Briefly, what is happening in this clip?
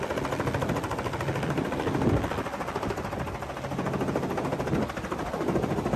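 Robinson R44 helicopter approaching, hovering and setting down, its main rotor beating in a steady rapid chop over the running piston engine.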